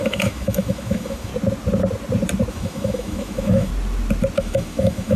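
Small irregular clicks and light scraping of a precision screwdriver and fingers working at the plastic rear of a Nikon 18-55mm zoom lens while its connector piece screws go in, with a few sharper clicks spread through.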